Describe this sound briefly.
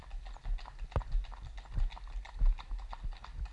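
Horses' hooves clip-clopping at a walk on a tarmac road: the rider's own horse and others in the group just ahead, a steady run of sharp hoof strikes.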